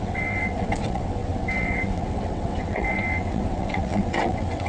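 Screwdriver prying a drum-brake wheel cylinder loose from the backing plate: a sharp metal click about three seconds in, then a few lighter clicks. Under it runs a steady low hum, and a high beep sounds three times, a little over a second apart.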